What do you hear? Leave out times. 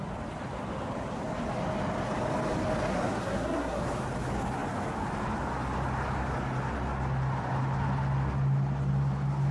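Road traffic.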